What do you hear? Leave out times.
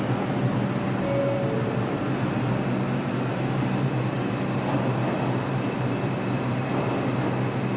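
R142 subway train running through the station.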